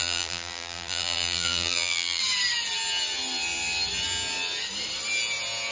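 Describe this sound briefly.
Grinder with a small cut-off wheel cutting into the steel shell of a small compressor, a loud gritty hiss over a motor whose pitch wavers under load.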